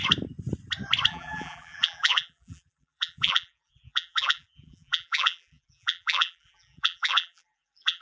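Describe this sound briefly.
Common quail calling: a quick series of short, sharp, high notes, repeated in runs.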